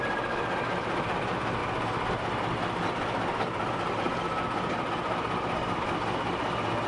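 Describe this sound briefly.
Class 14 diesel-hydraulic locomotive running on the move, heard from beside the cab.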